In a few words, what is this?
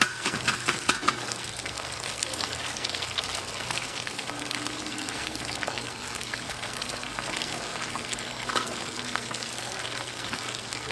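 frying food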